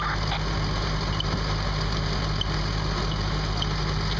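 A motor engine running steadily with a low hum. A faint, short, high chirp repeats about once a second over it.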